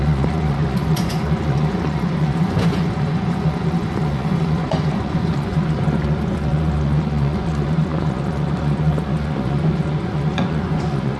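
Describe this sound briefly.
Chicken curry simmering and bubbling in a pan, over a steady low hum, with a few short sharp clicks scattered through it.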